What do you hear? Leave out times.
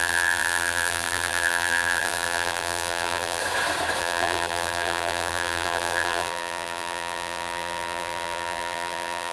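Electric sander switching on and running with a steady whine.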